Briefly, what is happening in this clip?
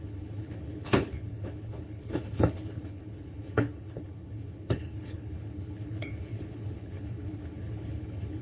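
Meat cleaver knocking on a wooden cutting board while cutting a cooked pork elbow: about ten sharp, irregular knocks over a steady low hum.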